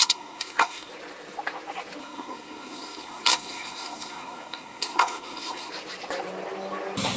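A few sharp clicks and taps, about four spread over several seconds, from objects handled on a table, over quiet room tone.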